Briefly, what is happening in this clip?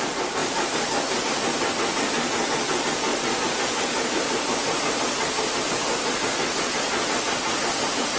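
Steady rushing noise of the N&W Class J 611 steam locomotive running, heard from its cab.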